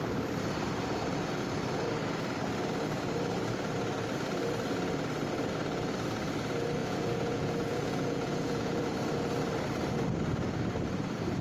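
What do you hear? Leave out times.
Steady engine drone from machinery, with wind rushing over the microphone.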